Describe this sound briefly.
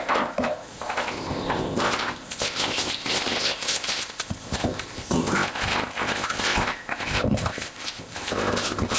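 Thick vacuum-pack plastic crinkling and rustling as raw pork back ribs are pulled out of their bags, with a few dull knocks of the meat landing in a stainless steel sink.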